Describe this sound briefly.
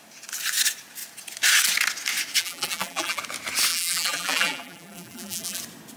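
Phone-box packaging being handled.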